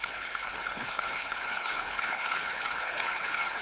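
Audience applause: many people clapping steadily, fainter than the lecturer's voice.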